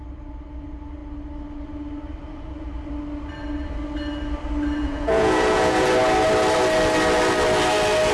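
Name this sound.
train horn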